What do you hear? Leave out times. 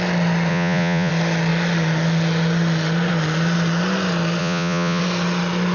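Modified pulling tractor's engine running flat out under load as it drags the weight sled, a steady high drone.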